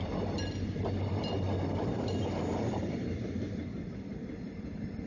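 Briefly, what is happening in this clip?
Diesel-hauled Mugunghwa passenger train passing over a level crossing.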